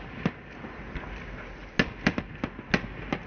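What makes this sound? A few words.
fireworks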